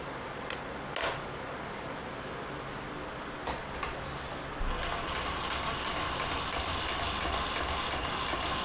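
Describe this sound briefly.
Light, sharp taps of a small hammer on the steel bracket.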